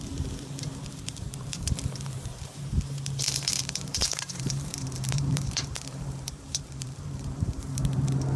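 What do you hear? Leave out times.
A propane torch burner runs in a bucket furnace with a steady low rumble, while a metal skimmer scrapes and knocks against the crucible.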